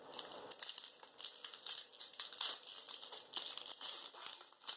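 Foil wrapper of a Pokémon Champion's Path booster pack crinkling and tearing as it is ripped open by hand, a quick irregular run of sharp crackles.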